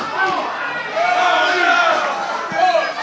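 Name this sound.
wrestling impact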